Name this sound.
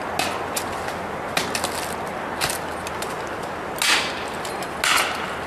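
hammer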